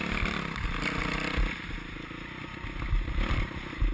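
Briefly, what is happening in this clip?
Dirt bike engine pulling away, its revs rising and falling.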